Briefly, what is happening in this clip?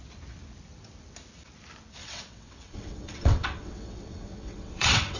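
Household objects being handled.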